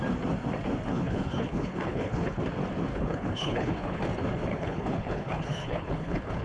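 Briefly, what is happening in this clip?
1906 Baldwin 4-8-0 steam locomotive No. 475 running past at close range with a fast, even rhythmic beat.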